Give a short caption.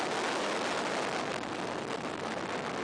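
Suzuki GSX-R sport bike running at speed, its inline-four engine under a steady rush of wind on the bike-mounted microphone.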